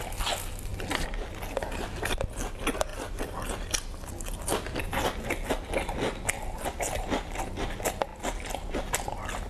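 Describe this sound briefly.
A person biting into and chewing round crunchy baked pastries: a dense, continuous run of crisp crunches and crackles, over a steady low hum.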